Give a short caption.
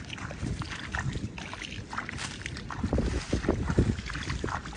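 Footsteps wading through shallow water and mud among rice stubble: an irregular run of splashes and sloshes as each foot is pulled out and set down.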